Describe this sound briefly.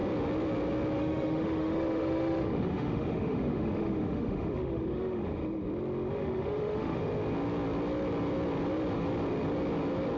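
Dirt late model's V8 racing engine heard from inside the cockpit at racing speed.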